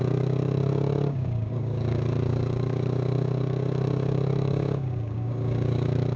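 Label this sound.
motorcycle exhaust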